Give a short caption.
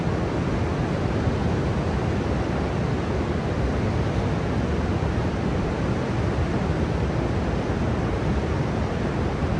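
Niagara River's class 6 whitewater rapids rushing close by, a dense, even wash of churning water that holds steady throughout.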